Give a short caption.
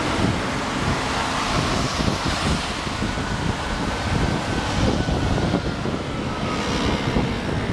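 Qantas Airbus A380's four Rolls-Royce Trent 900 engines on final approach: a steady jet roar with faint whining tones that slide in pitch.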